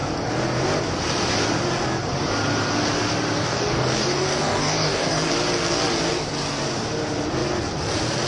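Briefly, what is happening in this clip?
Steel block dirt late model's V8 engine at racing speed, heard onboard the car: the revs rise down the straights and fall off into the turns, over and over.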